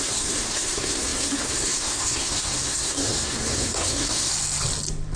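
Kitchen tap running into a stainless steel sink as hands are washed under the stream; the water shuts off suddenly about five seconds in.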